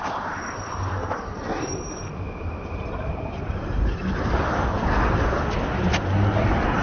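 City street traffic noise: a steady low rumble of cars and a truck passing, louder in the second half.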